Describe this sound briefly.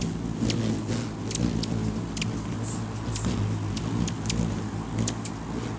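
Rufous hummingbirds giving short, sharp chip calls at irregular intervals, over the steady low hum of their wings as they hover and squabble for a perch.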